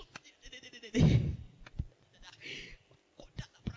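A woman's voice close to a handheld microphone, without words: short breathy exhalations and a low groan-like "ah" about a second in, with a few small clicks near the end.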